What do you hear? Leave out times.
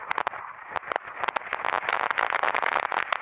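Continuous rushing noise with dense, crackling clicks: wind and riding noise hitting a camera microphone on a moving bike.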